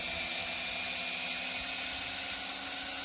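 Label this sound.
cordless drill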